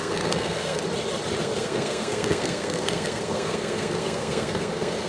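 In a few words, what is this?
car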